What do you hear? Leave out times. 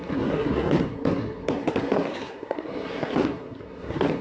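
Fireworks going off without a pause.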